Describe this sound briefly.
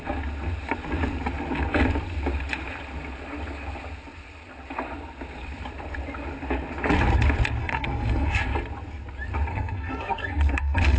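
Wind buffeting the microphone over the rush and splash of water along a Nacra 5.8na catamaran's hull sailing fast in strong wind.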